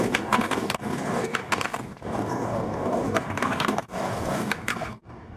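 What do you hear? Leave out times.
Skateboard wheels rolling on rough concrete, broken by several sharp clacks as tricks are popped and the board hits and lands.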